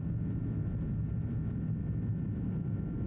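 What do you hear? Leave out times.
Cabin noise inside an Airbus A330-300 taxiing.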